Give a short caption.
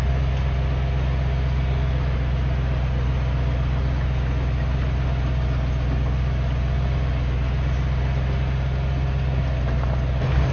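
Truck engine running steadily at low speed, a low even hum heard from the back of the truck.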